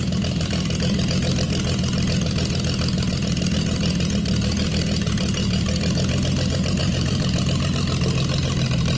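A carburetted Nissan petrol engine from a Jonga, out of the vehicle, running steadily.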